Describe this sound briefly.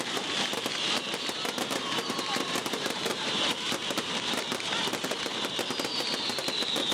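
A barrage of fireworks.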